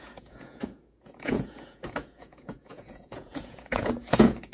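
Handling noise from a phone camera being moved and set down: scattered light clicks, knocks and rubs, with a louder cluster about one and a half seconds in and again near the end.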